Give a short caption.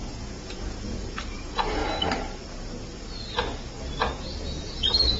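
Pet canaries in a cage giving short, faint chirps at irregular intervals.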